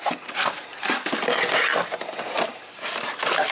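Hands rummaging in a cardboard shipping box and pulling out a small flat item: an irregular run of rustling, scraping and sharp clicks.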